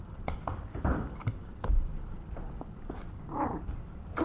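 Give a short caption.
Five-week-old Maltese mix puppies right at the camera: scattered knocks and scratches as they paw and mouth it.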